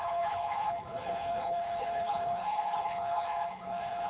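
A steam locomotive's chime whistle blows in long blasts, several notes sounding together, with short breaks about a second in and near the end.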